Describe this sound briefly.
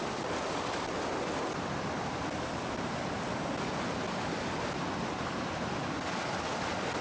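Forest stream rushing over rocks in small cascades: a steady, loud rush of water whose loudness shifts abruptly a few times.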